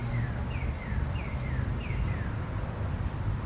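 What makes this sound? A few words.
bird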